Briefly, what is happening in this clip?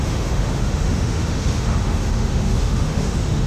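Passenger train coaches rolling past close by.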